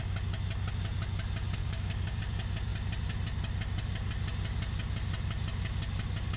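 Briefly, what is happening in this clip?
Alsthom diesel-electric locomotive's engine running stationary with a steady low hum and a rapid, even exhaust beat, while the stack pours out black smoke: the uncommon running sound whose cause the owner is asking about.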